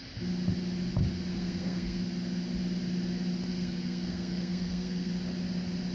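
Steady electrical hum and hiss from a videotape playing back, setting in about half a second in, with a few faint clicks about a second in and near the end.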